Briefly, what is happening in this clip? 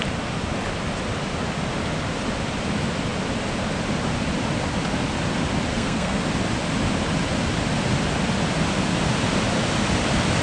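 Rushing creek rapids: a steady rush of white water that grows gradually louder as the rapids come closer.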